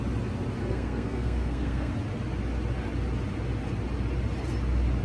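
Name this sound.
engine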